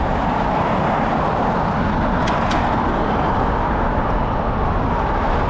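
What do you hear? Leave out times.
Steady rushing road and traffic noise heard from a moving bicycle on city streets.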